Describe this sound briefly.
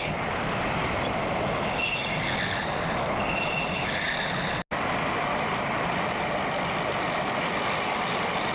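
Wood turning on a homemade lathe: a hand-held turning chisel scraping steadily against a spinning bowl blank of old, weathered scrap wood.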